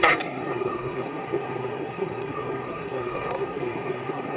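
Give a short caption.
Vertical milling machine's end mill cutting a slot in a metal shaft.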